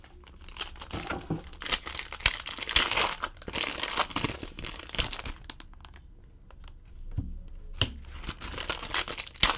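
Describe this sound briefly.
Clear plastic wrapping of a trading-card box and pack being torn open and crinkled by hand: a run of crackling rips and rustles.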